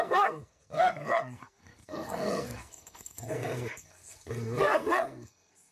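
Tan-and-white street dog barking in quick pairs of sharp barks, with a low growl between the pairs: alarm barking at unfamiliar people.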